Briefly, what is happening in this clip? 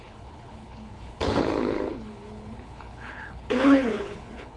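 Two drawn-out wordless groans from a person.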